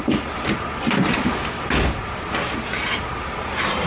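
Wooden drawer being pushed into a cube shelf on metal drawer slides and worked in and out, giving a series of short wooden knocks and clunks; the sharpest comes about two seconds in.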